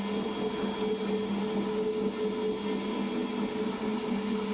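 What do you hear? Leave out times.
A steady low hum made of two held tones over a background hiss, with no distinct events.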